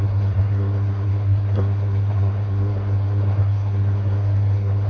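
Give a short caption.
Samsung WW90J5456FW front-loading washing machine in its wash phase, the drum tumbling the wet, soapy load, with a steady low hum throughout.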